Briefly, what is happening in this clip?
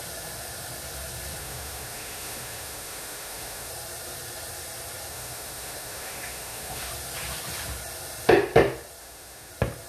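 A steady hiss from the kitchen.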